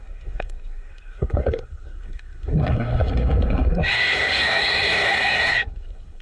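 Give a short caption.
A diver breathing through a regulator underwater.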